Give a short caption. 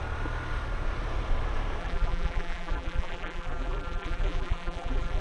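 Ocean surf breaking, with wind buffeting the microphone in a heavy low rumble.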